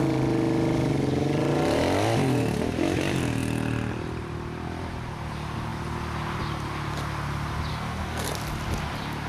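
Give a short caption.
Sport ATV (quad) engine running.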